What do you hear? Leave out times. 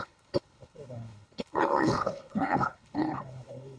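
Dromedary camel calling.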